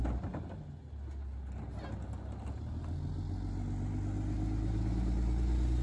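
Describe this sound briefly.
Mack LE garbage truck's diesel engine running, throttling up and down as the Heil rear loader works its hydraulic packer.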